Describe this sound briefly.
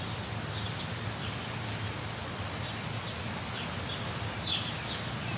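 Steady rain falling.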